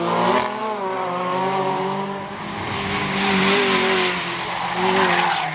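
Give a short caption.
Track cars driven hard past one after another, including a new BMW M3 and a McLaren supercar. Engine notes climb and drop in pitch through repeated gear changes, peaking as each car goes by.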